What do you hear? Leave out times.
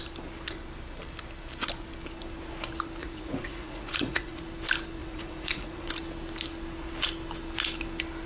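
Close-miked mouth sounds of a person eating ice cream.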